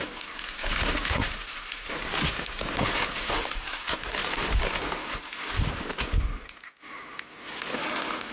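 Footsteps crunching and scuffing through dry fallen leaves and twigs, with irregular crackles and rustling of brush.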